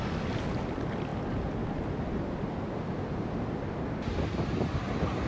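Ocean surf washing up onto a sandy beach, a steady rushing wash of waves, with wind buffeting the microphone.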